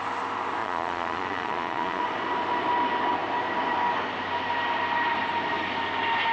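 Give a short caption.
Boeing 777-300ER's twin GE90-115B turbofans at takeoff power as the jet lifts off and climbs out. A loud roar builds, carrying whining tones that slowly fall in pitch as it passes.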